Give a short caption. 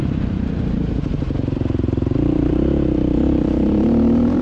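KTM 250 SX two-stroke motocross engine revving hard.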